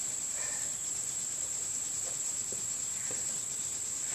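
Crickets chirring in a steady high-pitched drone.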